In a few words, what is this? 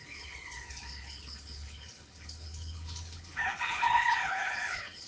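rooster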